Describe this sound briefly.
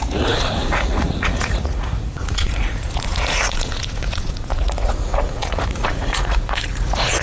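Close-miked eating sounds: a person chewing and smacking through mouthfuls of biryani, mutton and flatbread, with dense irregular clicks and smacks. A steady low hum runs underneath.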